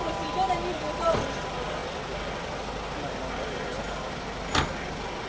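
A car door shuts with a single thump near the end, over the steady sound of cars idling and faint voices.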